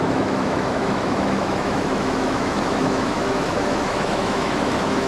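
Steady rush of a rocky mountain stream, white water spilling over boulders in small rapids.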